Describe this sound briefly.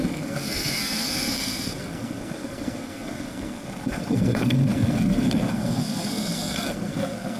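Scuba diver breathing through a regulator, heard underwater.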